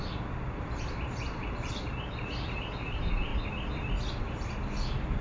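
Small birds chirping, a quick run of short high notes at about four a second, over a steady low outdoor rumble.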